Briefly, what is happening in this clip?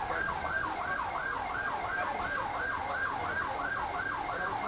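Ambulance sirens.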